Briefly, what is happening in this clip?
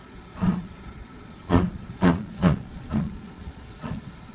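Steam locomotives at a station: a steady steam hiss.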